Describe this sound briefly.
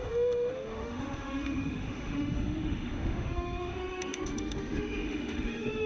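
Inokim Quick 3 Super+ electric scooter's motor whining, its pitch rising steadily as the scooter gathers speed, over a low rumble of wind on the microphone and tyres on wet tarmac.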